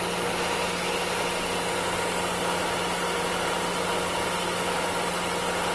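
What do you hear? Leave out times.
Horizontal milling machine cutting metal with an arbor-mounted cutter: a steady machine noise with several held tones.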